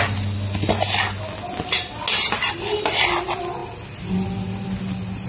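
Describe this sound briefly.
Metal spoon clinking and scraping against a stainless steel plate while dry puffed rice, sev and chopped onion are stirred together.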